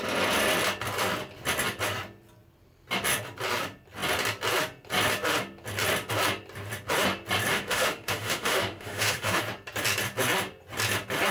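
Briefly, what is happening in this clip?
Hand saw cutting a sheet of HDPE cutting-board plastic.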